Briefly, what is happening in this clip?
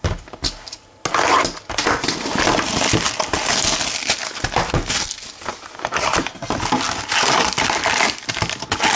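Hands crinkling and tearing open 2016 Topps Premier Gold trading-card packs, the foil wrappers rustling in irregular bursts.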